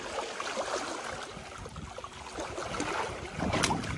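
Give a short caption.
Small waves washing against a stone seawall, with wind on the microphone. The noise swells and fades in uneven surges, broken by a few sharp clicks.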